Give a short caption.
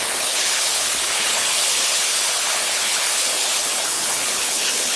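A 600-bar wet abrasive blasting jet spraying onto painted steel and stripping the paint: a loud, steady hiss.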